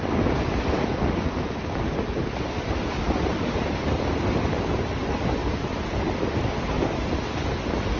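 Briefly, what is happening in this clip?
Passenger train running at speed, heard from an open carriage window: wheels on the rails under heavy wind rushing over the microphone.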